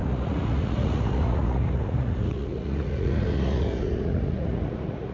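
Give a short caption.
City street ambience with a steady low rumble of road traffic.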